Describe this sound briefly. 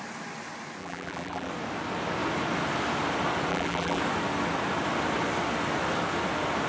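Fire engine's diesel engine and pump running steadily at a working fire: a low steady hum under a rushing noise.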